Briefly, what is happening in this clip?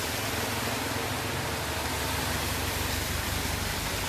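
Steady rain hiss over a flooded street, with the engines of motorbikes and a small truck running as they drive through the floodwater.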